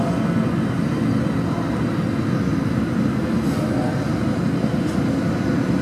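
Steady low rumble of a running vehicle, with a couple of faint clicks.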